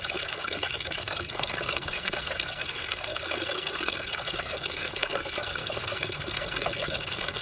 Oud-Heverlee, Belgium - Spring
A very small spring located into the beautiful forest called Meerdaalbos.